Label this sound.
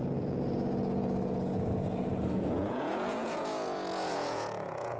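car engine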